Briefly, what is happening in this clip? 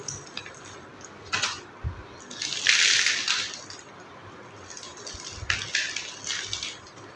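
Scattered rustling and scraping from handling a potted lantana: the pot is worked off the root ball and the dense ball of roots and soil is turned in the hands.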